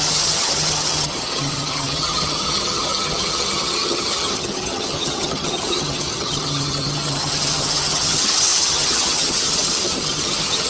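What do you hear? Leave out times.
Army truck driving through mud and standing water: the engine runs under a steady hiss of tyres churning and splashing.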